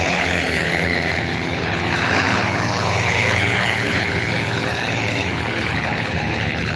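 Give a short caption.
Kart-cross karts with Citroën 2CV 602 cc air-cooled flat-twin engines racing on a dirt track, their engines revving up and down through the gears and corners.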